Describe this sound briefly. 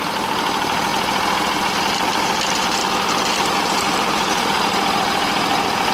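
A portable band sawmill's 23 hp Briggs & Stratton engine running steadily at an even speed.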